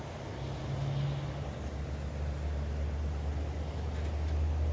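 Diesel locomotives of an approaching freight train, led by an EMD SD70AH, heard at a distance as a low steady engine drone that grows stronger about two seconds in.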